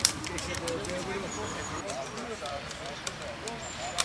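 Many children and adults chattering at once in an open-air crowd, with no single voice standing out. A sharp click about a quarter second in is the loudest event, and a few fainter clicks follow.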